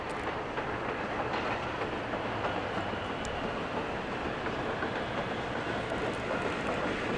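Staten Island Railway R44 subway train approaching, a steady rumble with wheels clicking over the rail joints, growing slightly louder as it nears.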